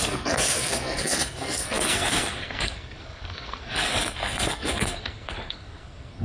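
Irregular rustling, cracking and snapping of wood and forest-floor litter being handled or trodden on, in clusters, with a quieter pause about two and a half seconds in and again near the end.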